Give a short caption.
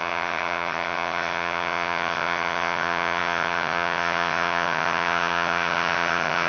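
John Deere 8300 tractor's six-cylinder diesel engine running.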